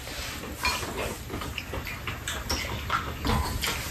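Two people eating at a tray: chopsticks and spoons clicking and scraping against bowls and a pan, with chewing and lip sounds, in short irregular clicks.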